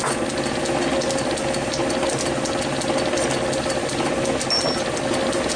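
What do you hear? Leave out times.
Small metal lathe running steadily, its motor and gear train giving a constant whine and hum, with a few short clicks along the way.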